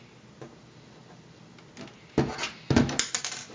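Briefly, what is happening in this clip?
Sharp clicks and a short cluster of knocks and clatters from small screws and the plastic case of a Dell Latitude 3540 laptop being handled on a hard desk.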